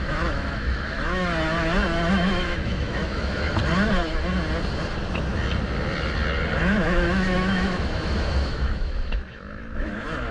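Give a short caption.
Motocross bike engine heard from onboard at race pace, its pitch climbing hard under throttle and falling away through gear changes and corners, over low wind rumble on the microphone.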